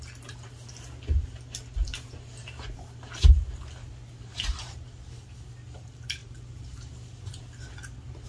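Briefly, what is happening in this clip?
Spoons and forks clicking and scraping against plates at a meal, with scattered soft knocks and a few low thumps.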